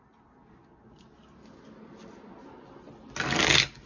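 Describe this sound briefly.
A deck of oracle cards being shuffled by hand.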